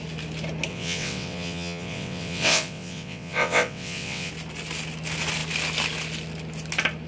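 Packaging handled on a wooden table: a plastic mailer and small parts bag rustling and crinkling, with many small clicks and two sharp clinks about two and a half and three and a half seconds in. A steady low hum runs underneath.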